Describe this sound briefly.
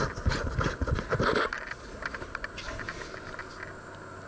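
Close handling noise.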